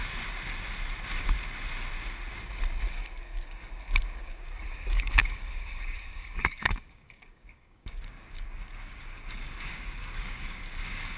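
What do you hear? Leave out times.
Steady wind rush and low rumble on the camera of a land yacht sailing across a dry lakebed.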